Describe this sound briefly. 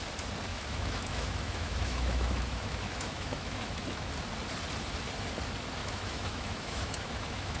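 Steady rain falling.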